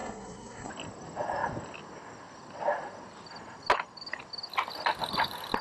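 Cyclocross bike jolting over bumpy grass: a single sharp knock a little past halfway, then a quick run of clacks and rattles.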